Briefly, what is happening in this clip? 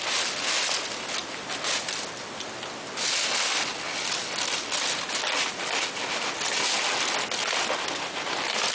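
Plastic bags crinkling and rustling in irregular bursts as a small dog roots through them with her head.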